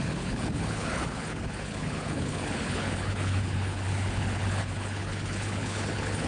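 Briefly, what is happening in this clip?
Road noise from riding in the open bed of a moving pickup truck.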